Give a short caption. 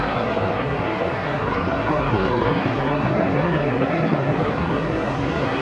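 Airbus A350-900's Rolls-Royce Trent XWB jet engines running at low taxi thrust as the airliner lines up on the runway for takeoff.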